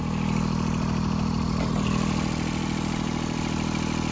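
John Deere 455 garden tractor's liquid-cooled three-cylinder Yanmar 3TNA72 diesel engine running steadily, a little louder after the first half second.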